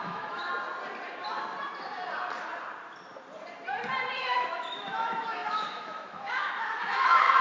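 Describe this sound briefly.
Players' voices calling out across a reverberant sports hall during floorball play, with knocks of sticks and the plastic ball on the court.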